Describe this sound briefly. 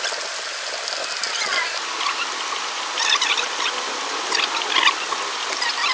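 Steady hiss of falling rain, with scattered short high chirps and clicks over it.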